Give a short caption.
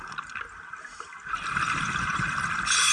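A scuba diver breathing underwater through a regulator.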